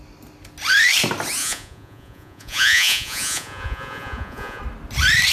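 36V cordless electric pruning shears' motor whining up in three quick bursts as the jaws snap shut through branch sections, each a short rising whine. A fainter, steadier squealing tone comes between the second and third cuts.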